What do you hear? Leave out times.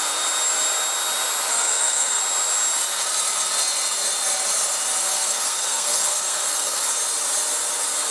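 Evolution table saw running with its multi-material blade cutting through a 10-gauge aluminium sheet: a loud, high, harsh cutting noise over the saw's steady whine.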